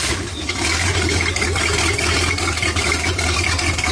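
Carbureted Ford 5.0 V8 MerCruiser 188 marine engine catching with a loud burst at the very start, then settling into a steady idle.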